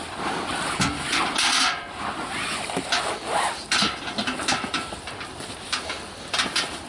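Water sloshing and splashing in the bottom of an inflatable rubber boat as it is scrubbed out by hand with a wad of grass. Irregular sharp splashes and scuffs, the loudest about one and a half seconds in.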